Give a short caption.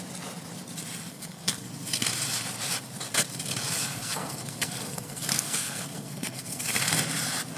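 Clumps of dry black sand crushed and crumbled by hand into a loose pile: an irregular run of gritty crunching and crackling.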